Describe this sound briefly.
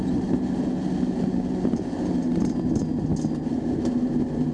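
Acura Integra Type R's 1.8-litre four-cylinder engine under hard track driving, heard from inside the cabin. Its pitch climbs and drops back several times with throttle and gear changes, over road noise.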